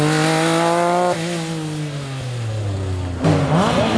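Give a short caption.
Historic rally cars passing one after another: each engine revs up and drops back repeatedly through gear changes and the corner.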